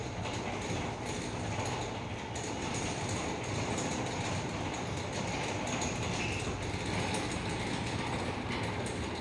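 Earthquake simulator platform shaking: a steady loud rumble with continuous rattling and clicking.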